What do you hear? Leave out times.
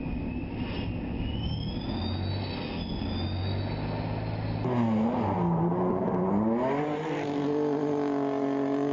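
Hyundai Genesis Coupe hill-climb race car's turbocharged engine revving hard, pitch climbing and falling off again through gear changes, over tire and gravel noise as the car slides on a dirt road. The sound jumps abruptly several times between passes.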